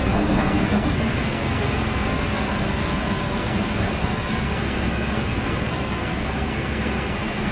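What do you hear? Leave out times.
The diesel engine of a JCB JS215 LC tracked excavator running steadily with an even low hum while the machine works its way down off a truck trailer.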